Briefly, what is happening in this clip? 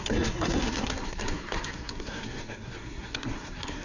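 Joyor Y6S electric scooter ridden over a bumpy sandy forest track: a steady clatter of rattles and knocks from the frame and handlebar-mounted accessories over the rough ground.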